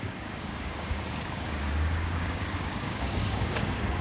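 Road traffic: a vehicle passing on the street, its low engine and tyre rumble growing louder toward the middle.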